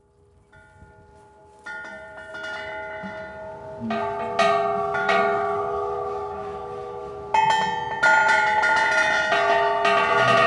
Giant Windchime Array on Danube Island
6 giant windchimes, driven by 10 meter high finned poles. Located on the new island Donauinsel formed by dredging the New Danube channel, for flood control.
Vienna, Austria, 8 December 2011